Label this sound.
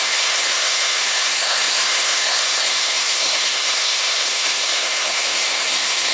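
sandpaper, drill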